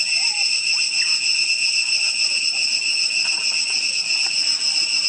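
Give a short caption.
Insect chorus in tropical forest.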